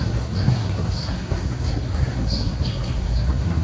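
A pointer dog panting over a low rumbling noise, with short high chirps that fall in pitch repeating about every half second.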